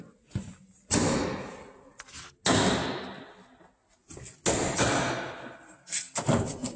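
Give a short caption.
Hard plastic rear bumper cover of a Toyota RAV4 being pushed and knocked into its retaining clips along the body and wheel arch. It makes a string of sharp plastic knocks, snaps and rattles in irregular clusters.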